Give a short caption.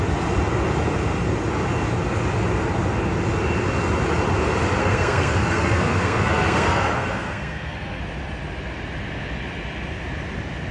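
Airliner engines running, a steady loud noise that builds gradually.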